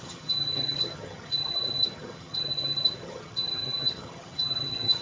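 Instant Pot electric pressure cooker beeping at the end of its pressure-cooking cycle as it switches to keep-warm: a row of high, even beeps, each about half a second long, about one a second.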